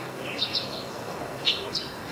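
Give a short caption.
Streak-eared bulbul calling: short, sharp calls repeated in quick runs, fainter after a cut near the three-quarter mark.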